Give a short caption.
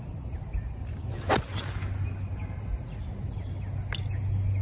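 A 3-wood striking a golf ball off the tee.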